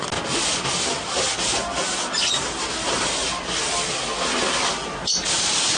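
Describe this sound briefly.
Cloth rag rubbing across a stained plywood door in repeated strokes, wiping off freshly brushed wood stain.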